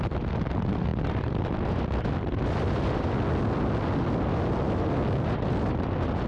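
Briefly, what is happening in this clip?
Wind rushing over the camera microphone during skydiving freefall.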